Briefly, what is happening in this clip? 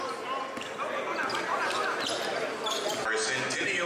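Basketball dribbled on a hardwood gym floor, with voices of players and crowd echoing through a large gym.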